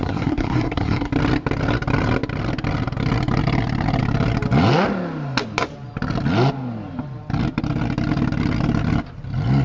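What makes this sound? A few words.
car engine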